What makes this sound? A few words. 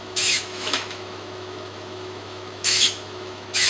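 airbrush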